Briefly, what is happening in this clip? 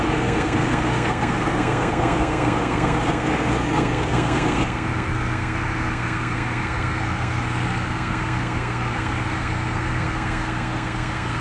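Volvo P5320B tracked asphalt paver's diesel engine and paving machinery running steadily while a dump truck feeds it, a constant low hum under a broad mechanical noise.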